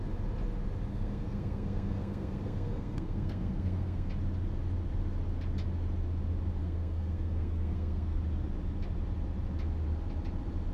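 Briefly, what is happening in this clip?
SANY 6x4 dump truck's diesel engine running at road speed, heard from inside the cab as a steady low drone over tyre and road noise, with a few faint clicks from the cab.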